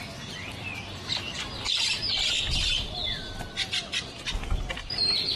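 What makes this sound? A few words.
songbird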